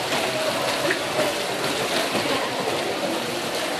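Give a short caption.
Steady rush of running water splashing over rocks.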